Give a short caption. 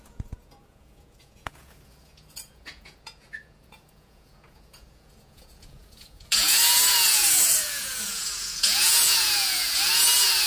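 Handheld electric tile cutter (marble cutter) cutting a stone-effect wall tile.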